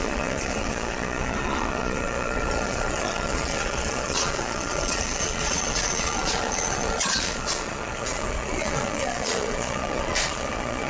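GK35-6A bag-closing sewing machine and its conveyor running steadily while stitching feed bags shut, with a few sharp clicks.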